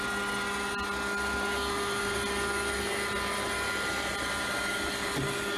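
Roomba robot vacuum running across carpet: a steady motor and brush whine with a few constant tones, and a brief knock near the end.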